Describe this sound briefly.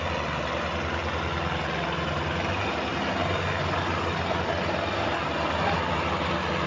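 Diesel engine of a Sonalika DI 750 tractor running steadily as it pulls a heavily loaded straw trolley through a soft, muddy field.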